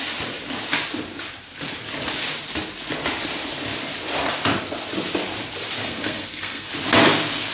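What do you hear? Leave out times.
Plastic drawer cabinet being handled.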